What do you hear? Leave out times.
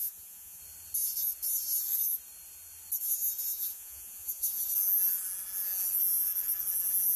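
Rotary tool with a small abrasive cut-off disc grinding a small brass part: a high hiss of disc on metal that comes and goes in repeated short passes, over the steady whine of the tool's motor.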